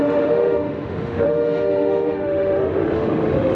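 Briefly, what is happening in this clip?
Canadian Pacific 2816, a 4-6-4 Hudson steam locomotive, sounding its chime whistle.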